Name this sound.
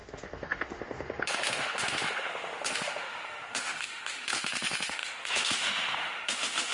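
gunfire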